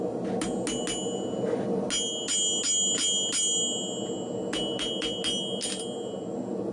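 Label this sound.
hammer and anvil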